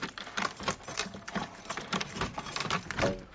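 A bunch of keys jangling, with many sharp metallic clicks, as a shed door lock is unlocked.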